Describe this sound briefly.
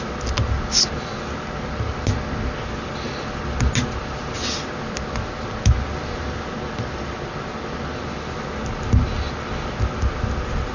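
Small plastic building-brick pieces being handled and pressed together, giving sharp, scattered clicks at irregular intervals.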